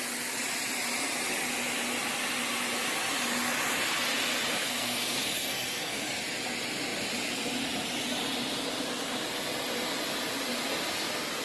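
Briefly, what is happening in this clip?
PET monofilament extrusion line running: a steady whir of motors and drawing rollers, with a steady low hum and a high whine over it.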